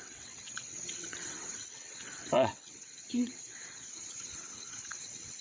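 Steady, high-pitched chirring of insects in the background, with two short voice sounds from a man about two and a half seconds in.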